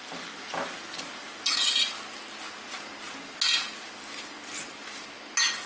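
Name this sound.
stirring pan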